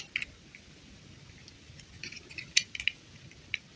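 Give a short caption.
Small plastic dolls being handled and set down on a tabletop: scattered light clicks and taps.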